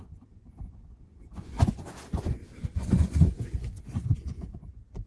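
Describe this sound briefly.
Hands handling and routing trailer brake controller wiring and plastic connectors under a car's dashboard: irregular rustling with small clicks and taps.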